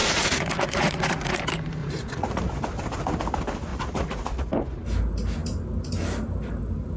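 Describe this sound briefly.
Light handling sounds of a glass of iced latte: a run of small clicks and clinks.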